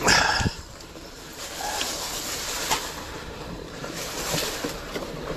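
Mountain bike rolling along a leaf-covered dirt trail: steady tyre and rattle noise with wind on the microphone. A louder rush ending in a sharp knock about half a second in, with a few small clicks later.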